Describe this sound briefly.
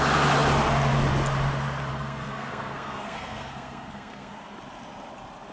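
Cars passing close by one after another, each a swell of tyre and engine noise that rises and fades.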